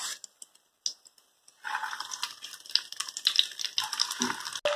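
Pumpkin fritter batter dropped into hot oil in a pot. After a few scattered clicks, the oil starts sizzling and crackling about two seconds in and keeps on, with a dull knock near the end.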